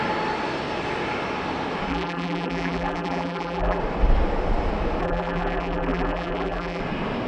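CFM56 jet engines of a taxiing United Boeing 737 running at taxi power, a steady jet hiss. A low rumble swells briefly about four seconds in.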